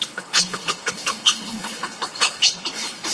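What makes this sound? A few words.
monkey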